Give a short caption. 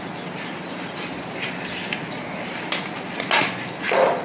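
Playing cards being handled: a few light ticks.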